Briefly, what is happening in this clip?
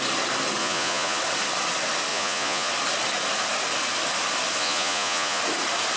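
Water spilling steadily over a low stone weir into a shallow stream, an even rushing sound with no breaks.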